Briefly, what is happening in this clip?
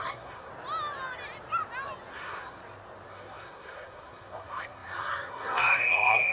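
Crowd and players shouting and calling across a youth football field.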